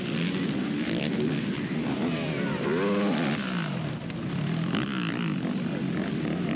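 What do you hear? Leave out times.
Several racing ATV engines revving hard, their pitch rising and falling over one another as the quads race around a motocross track.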